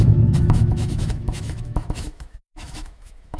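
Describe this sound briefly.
Marker pen scribbling on a board in short scratchy strokes with brief pauses between them.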